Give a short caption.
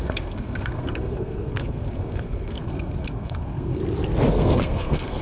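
Water lapping against a paddleboard, with scattered small sharp clicks and ticks throughout.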